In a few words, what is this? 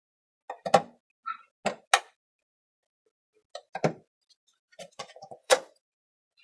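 metal latch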